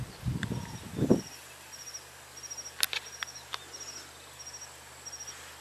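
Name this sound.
nature ambience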